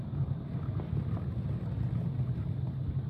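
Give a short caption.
LEGO trains running past on plastic track: the electric train motors and gearing running with a steady low hum, and the wheels rolling over the track with faint clicks.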